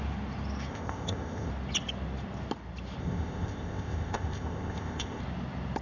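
Tennis rally: racket strikes on the ball about every one and a half seconds, the near player's hits louder and sharper in turn with fainter hits from across the net. Under them is a steady low rumble, with short high squeaks in between.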